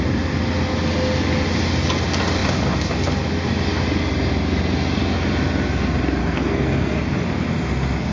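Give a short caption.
Volvo 210 excavator's diesel engine running steadily as the machine works, with scattered knocks and cracks as brush is grabbed and piled.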